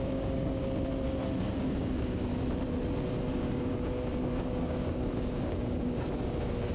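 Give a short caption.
Sport motorcycle engine cruising at a steady speed, a continuous drone whose pitch drifts slightly and dips now and then. Rushing wind and road noise run heavily underneath.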